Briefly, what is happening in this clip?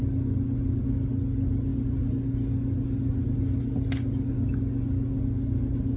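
Steady low background hum.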